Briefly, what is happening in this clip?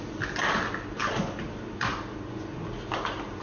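Toiletry bottles and a small ceramic plant pot being set back down one by one on a marble vanity top: scattered light knocks and clatter.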